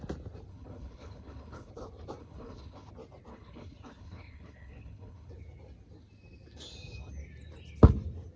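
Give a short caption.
A dog panting near the microphone.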